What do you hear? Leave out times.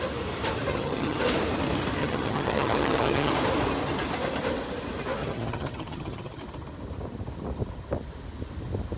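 Diesel locomotive air horn sounding a long blast.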